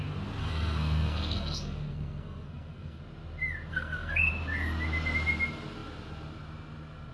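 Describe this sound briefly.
White-rumped shama (murai batu) singing in a cage: short, clear whistled phrases in about four groups with pauses between, mixed with a few sharp higher notes.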